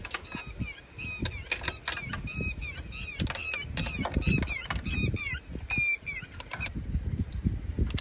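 A bird calling over and over in short, curving notes, mixed with sharp metallic clicks of a spanner working on the bolts of a tractor's diesel fuel filter housing.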